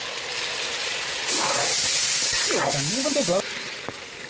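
Food frying and sizzling in a pan. The sizzle gets louder about one and a half seconds in and falls away shortly before the end.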